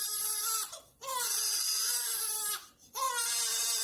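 Newborn baby crying hard in long high wails, each broken off by a short breath, three cries in all, while blood is squeezed from his pricked heel for a newborn blood-spot test.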